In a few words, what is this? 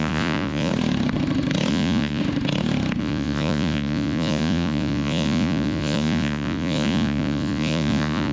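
small engine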